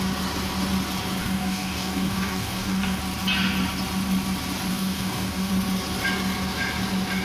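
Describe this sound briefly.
Automatic double-head circumferential welding machine running wire-fed arc welds around an LPG cylinder seam: a steady arc hiss and crackle over a constant, slightly pulsing low hum.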